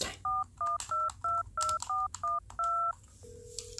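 A touch-tone telephone dialing a number: about eight quick two-tone keypad beeps, the last held a little longer. A single steady tone follows near the end.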